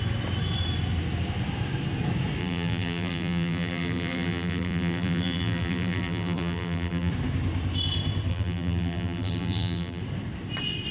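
Steady low background rumble with a few brief, high-pitched squeals, the strongest cluster about ten and a half seconds in.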